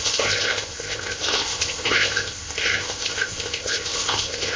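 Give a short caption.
Sea snails in their shells being stir-fried in a wok with a wooden spatula: the shells clatter and the spatula scrapes over a steady sizzle.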